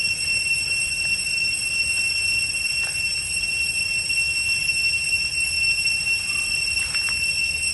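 Steady high-pitched insect drone, several unchanging tones held throughout, over a low rumble, with a few faint rustles.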